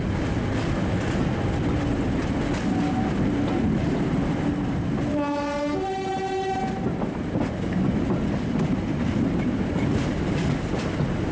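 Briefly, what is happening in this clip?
Class 50 diesel locomotive 50031 running with its train: steady engine and rail noise.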